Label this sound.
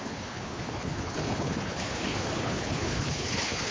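ocean surf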